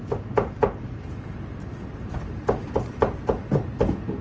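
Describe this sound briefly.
Garlic cloves being peeled with a small knife over a stainless-steel bowl.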